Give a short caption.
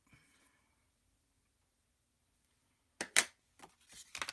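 Paper cards being handled on a cutting mat.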